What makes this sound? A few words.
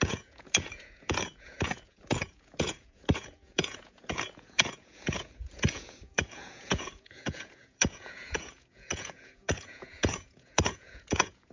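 pick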